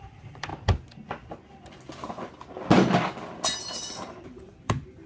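Small screwdriver working the keyboard screws back into a Dell Precision M6300 laptop: scattered light clicks and taps of metal on the laptop's frame, a brief rustle of handling about two and a half seconds in, and a short metallic clink with a ring about three and a half seconds in.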